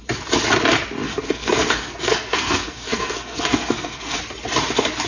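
A paper flour bag rustling and crinkling while self-rising flour is scooped out with a measuring cup, in a run of short, irregular scrapes and rustles.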